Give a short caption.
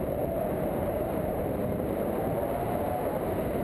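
Wind from a tandem paraglider's airspeed rushing over the camera microphone in flight: a loud, steady rush with a slowly wavering hum.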